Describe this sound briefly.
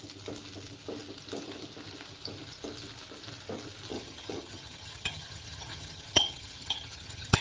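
Grated potato pancake batter sizzling steadily in oil in a non-stick pan over a low gas flame, with a steel spoon clinking sharply against the bowl and pan now and then.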